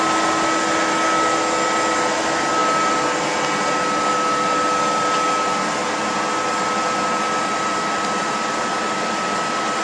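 Okuma LB 200-6 CNC lathe running: a steady machine hum and whine with several constant tones on top. A lower tone fades out about one and a half seconds in.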